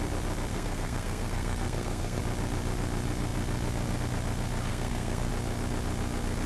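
Steady low hum under a constant hiss, the background room tone of the open microphone, with no distinct sounds.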